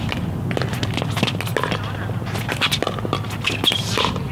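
Pickleball paddles hitting a hard plastic pickleball in a rally at the net, a series of sharp pops, some close together, with a light scuff of court shoes.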